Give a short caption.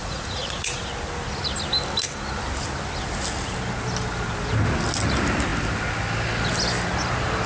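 Hand pruning shears snipping grapevine canes.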